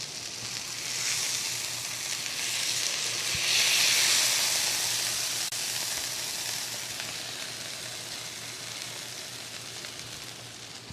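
Flank steak searing in hot canola oil in a pan: a steady sizzle that swells about three and a half seconds in, then slowly fades as the steak is lifted out of the pan.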